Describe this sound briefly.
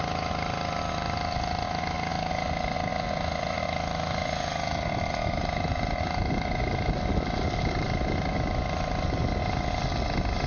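Small brush-cutter engine running steadily on a wheeled grass-cutting rig.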